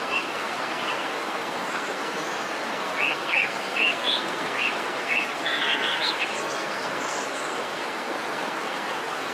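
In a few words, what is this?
stream and birds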